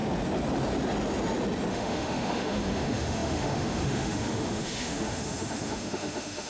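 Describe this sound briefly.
Freight cars of a mixed manifest train rolling past at speed: a steady rumble of steel wheels on rail.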